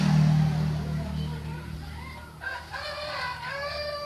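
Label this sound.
rooster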